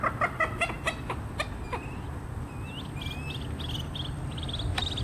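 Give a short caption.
Common gallinules calling.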